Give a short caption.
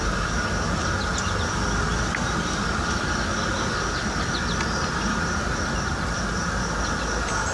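Steady insect chorus, cricket-like: a high, rapidly pulsing trill over a continuous lower buzz, with a few faint bird chirps and sharp ticks scattered through.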